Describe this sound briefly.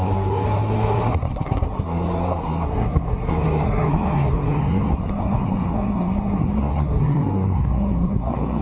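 Lexus IS-F's naturally aspirated 5.0-litre V8 (2UR-GSE) exhaust, heard right at the stacked tailpipes while the car drives. Its note rises and falls repeatedly as the car accelerates and eases off.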